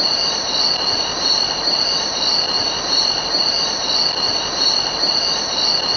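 Chorus of night insects shrilling steadily at several high pitches at once, pulsing slightly, over a steady hiss of jungle night ambience.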